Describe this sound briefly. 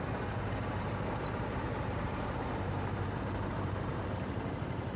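Honda SES 125 Dylan scooter's single-cylinder four-stroke engine idling steadily.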